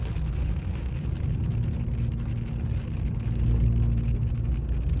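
Car driving on a wet road in the rain, heard from inside the cabin: a steady low hum of engine and road noise with the hiss of tyres on wet pavement and rain ticking on the car.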